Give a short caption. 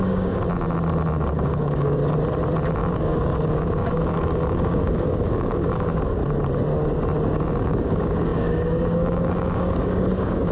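Stripped-out dirt-oval race car's engine running hard, heard from inside the bare cabin, its note rising and falling as the driver works the throttle, over a rumble of tyres and chassis noise on the dirt track.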